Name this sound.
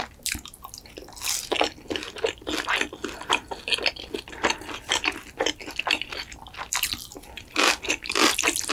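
chewing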